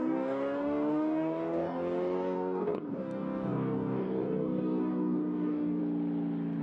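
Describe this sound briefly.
Corvette C8's 6.2-litre V8 breathing through a Paragon Performance track exhaust, accelerating at full throttle. The pitch climbs and drops sharply at each upshift, several times.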